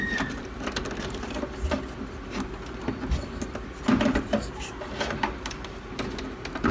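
Alienware Aurora R6's black plastic graphics-card support bracket being handled and fitted back into the case: scattered light plastic clicks and taps, with a louder cluster of clicks about halfway through and another near the end.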